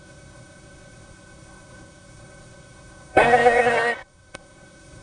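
Steady cabin noise of the jet in flight, broken about three and a half seconds in by a buzzing cockpit aural alert tone lasting under a second, then a single click.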